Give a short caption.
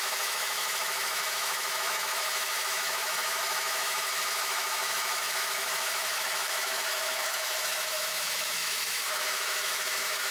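Kearney & Trecker 2K milling machine running steadily, its roughing shell mill taking a heavy roughing cut in a steel bar, with a steady machine hum and tones over the cutting noise.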